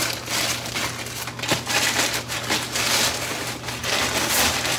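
Grey plastic poly mailer bag crinkling and rustling as it is torn open and handled, with one sharp loud snap near the end.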